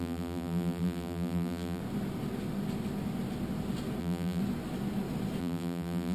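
Steady low hum of room and computer noise, with faint clicks of a computer mouse scrolling a page, about one and a half and three and a half seconds in.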